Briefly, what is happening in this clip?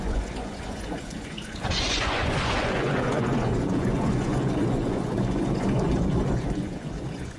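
Rain pouring off roof tiles in a steady runoff stream.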